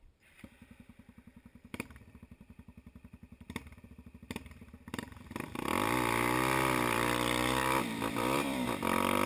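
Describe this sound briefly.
Dirt bike engine under the rider.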